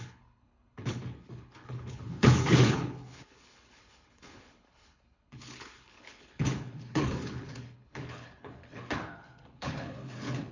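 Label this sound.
packaging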